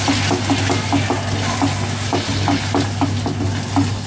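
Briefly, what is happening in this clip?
A silicone spatula stirring paneer cubes through a thick, creamy gravy simmering in a nonstick pan.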